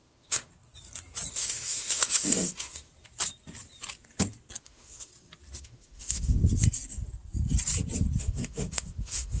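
Knife sawing and scraping along a walleye fillet to separate the skin from the flesh, on top of newspaper: scattered clicks and rasping strokes at first, then a denser run of rubbing strokes in the second half.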